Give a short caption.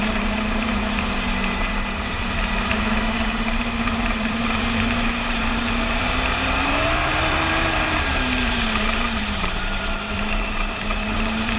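Yamaha Apex four-stroke snowmobile engine.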